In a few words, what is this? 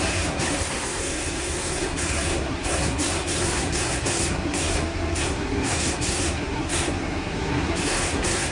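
spray paint can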